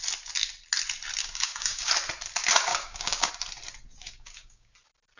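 Foil wrapper of a Topps Chrome Black baseball card pack being torn open and crinkled by hand, a dense crackle that stops about four and a half seconds in.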